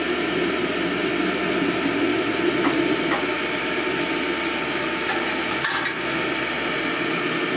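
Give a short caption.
Shop vacuum running steadily, a continuous motor whine and rush of air.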